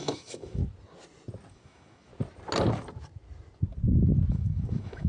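Wooden shed window shutter being pushed shut against its bent metal latch: small clicks and knocks, a sharp wooden knock about three seconds in, then a low rumbling scrape for about a second.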